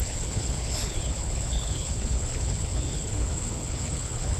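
Outdoor insect ambience: a steady high drone, with short falling chirps repeating about once a second, over a low rumble.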